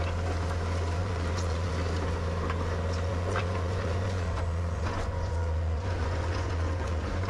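Skid steer loader's engine running hard and steady, heard from the operator's seat as the bucket flattens a rut in the gravel base, with a few light knocks from the machine.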